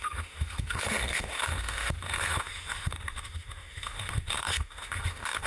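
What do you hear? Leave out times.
Water sloshing and splashing close to the camera on the gaff as a king mackerel is gaffed at the surface and hauled aboard, over a low rumble, with scattered knocks.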